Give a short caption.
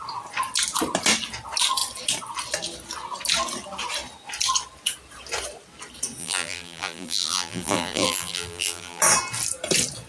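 Wet squelching of rice and curry being mixed by hand in a steel bowl, with sharp clicks of fingers and a ring against the metal, and chewing between.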